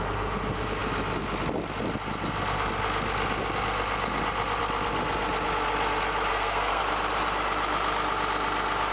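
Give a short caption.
Engine of a 1986 Ford Cargo 7000 grain truck idling steadily.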